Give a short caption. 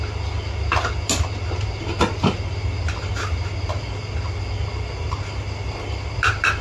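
Metal spoons clinking and scraping against plates, bowls and a rice pot during a meal: scattered single clinks.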